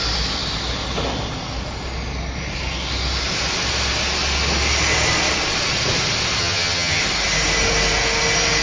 Craftsmen working, inevtably listening to the radio while airplanes keep coming in. A normal day in the northern part of cologne.
Cologne, Germany, March 2012